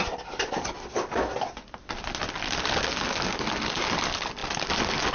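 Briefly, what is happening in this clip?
Parcel wrapping crinkling and tearing as it is unwrapped by hand, in long rustling stretches with a couple of short pauses.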